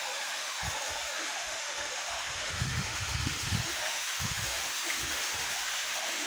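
A steady rushing hiss, with a few low bumps on the microphone about two and a half to three and a half seconds in.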